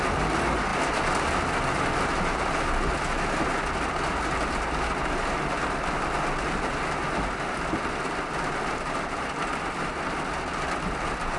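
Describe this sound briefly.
Car driving on a wet road in heavy rain: a steady hiss of rain and tyres on the wet surface over a low road rumble.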